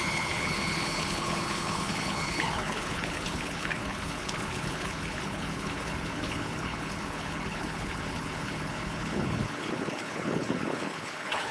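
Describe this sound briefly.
Ford F-550 dump truck's hydraulic hoist pump whining as it raises the dump bed, over the truck's engine idling.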